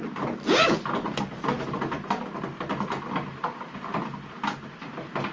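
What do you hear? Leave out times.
Canvas tote bag being handled.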